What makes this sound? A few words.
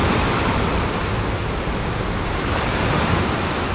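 sea water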